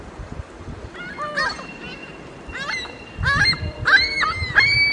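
A flock of gulls calling: many overlapping arched, yelping cries that build up and get louder about three and a half seconds in. They are calling in alarm at a person standing close to them.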